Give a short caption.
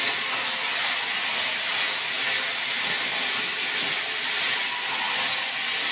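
Sawmill saw cutting sengon wood into beams: a loud, steady noise without a break, with a faint thin tone that comes and goes.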